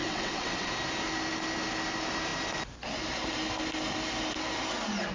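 Cordless drill/driver running on a compressor enclosure's panel screw: a steady motor whine for almost three seconds, a brief stop, then a second run of a little over two seconds.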